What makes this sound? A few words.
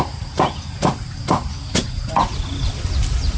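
chopping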